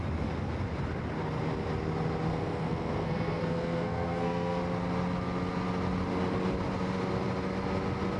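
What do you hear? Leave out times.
Yamaha MT-09's three-cylinder engine running steadily under way, with wind and road noise.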